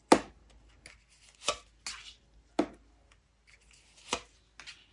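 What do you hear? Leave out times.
Tarot cards handled and dealt onto a hard table.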